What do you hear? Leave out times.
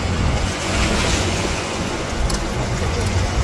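Water rushing and splashing against the side of a wooden fishing boat as a net is dragged through it alongside, over the steady low drone of the boat's engine.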